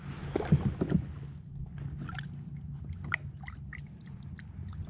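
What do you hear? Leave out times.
Irregular knocks, bumps and rustling from gear being handled on a plastic fishing kayak's deck as a measuring board and phone are moved around.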